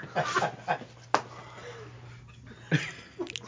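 A man's breaths, short grunts and mouth noises as he chews and forces down a whole boiled worm, over a faint steady low hum.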